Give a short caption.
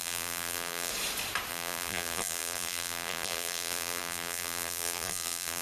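Thick, wet ceramic slurry being smeared and slapped by hand onto a graphite crucible: soft irregular squelches and scrapes with scattered small clicks and taps.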